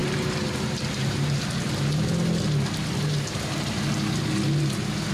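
Heavy rain pouring down, mixed with the low, steady note of a Ferrari Enzo's V12 as it rolls slowly past on the wet tarmac. Its engine note rises and dips briefly about two seconds in.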